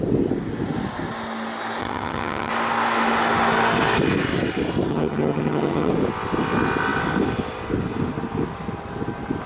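Twin-turboprop airliner on final approach, its engine and propeller noise swelling to a peak about three and a half seconds in and then easing off. Wind buffets the microphone throughout with an uneven low rumble.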